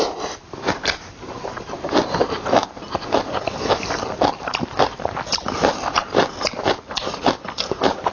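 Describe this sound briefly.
Close-miked chewing of kimchi and rice.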